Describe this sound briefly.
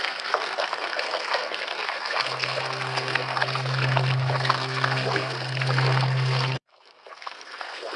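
Steady rushing, trickling water noise.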